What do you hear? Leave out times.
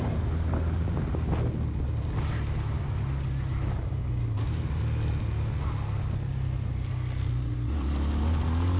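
SMC Barossa 250 quad's 250 cc twin-cylinder engine running under way. It holds steady.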